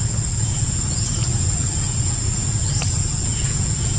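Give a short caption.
Steady high-pitched insect drone over a low outdoor rumble.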